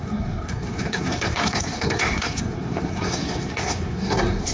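A bunch of keys jangling and a key working in a door lock: a run of small clicks and rattles, then a heavier clunk near the end.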